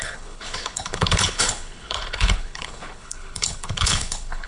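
A few irregular key presses on a computer keyboard, the last one near the end the loudest.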